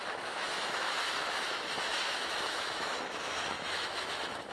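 Ground spinner firework (chakri) spinning on the ground, with a loud, steady hiss.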